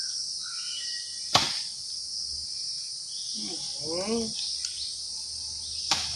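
Steady high-pitched drone of forest insects, with two sharp clicks about one and a half and six seconds in and a brief voice near the middle.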